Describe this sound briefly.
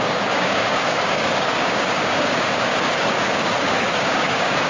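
Swift stream running high after rain, rushing and splashing in small cascades over granite boulders: a steady, loud rush of white water.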